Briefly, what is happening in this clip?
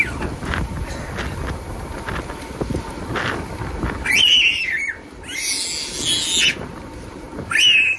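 Gulls giving several short, harsh cries, heard over steady wind buffeting the microphone.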